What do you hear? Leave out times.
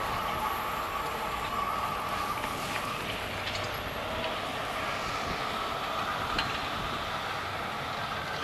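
Meitetsu electric train pulling away.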